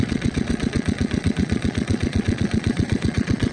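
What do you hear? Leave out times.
Diesel engine of an irrigation water pump running steadily at a constant speed, with a rapid, even beat.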